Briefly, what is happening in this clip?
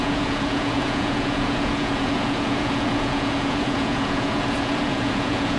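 A steady mechanical hum with one constant low tone over a soft hiss, unchanging throughout.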